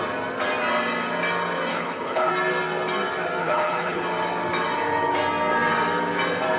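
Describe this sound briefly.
Church bells pealing without a break, several bells of different pitches ringing over one another.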